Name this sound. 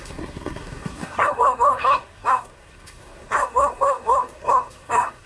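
dog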